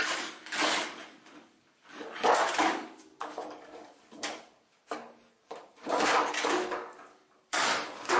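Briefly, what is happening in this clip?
Hammer blows on a homemade hole punch made from a car engine valve, punching holes through 1 mm zinc sheet.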